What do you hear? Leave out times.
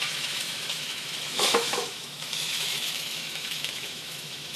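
Stir-fried noodles sizzling in a wok, the hiss dying away with the heat turned off, while a spatula scrapes and knocks against the wok a few times as the noodles are lifted out.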